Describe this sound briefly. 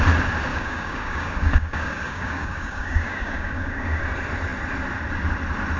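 Wind buffeting the action-camera microphone over the steady scrape of a rider sliding downhill on packed snow.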